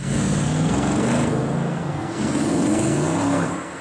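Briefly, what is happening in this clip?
Lamborghini Gallardo Superleggera's V10 revving repeatedly at low speed and pulling away, each rev rising and falling in pitch over a steady burble.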